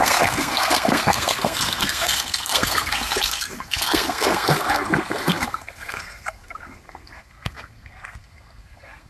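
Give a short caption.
A dog swimming in a lake, splashing and sloshing the water as it paddles.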